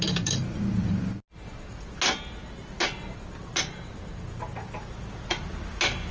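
Sharp metal clicks from hand tools at the center stand mount of a scooter engine, one about every three quarters of a second, the loudest about two seconds in. A low rumble with a few small clicks comes before them.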